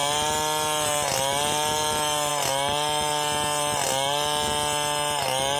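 Petrol chainsaw running at high revs, ripping lengthwise through a log to cut boards; its pitch sags briefly and recovers about every second and a half as the chain bites into the wood.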